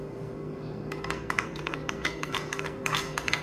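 Thick hung curd being scraped and tapped out of a small plastic bowl into a plastic mixing bowl of chicken: a run of quick clicks and scrapes starting about a second in, busiest near the end.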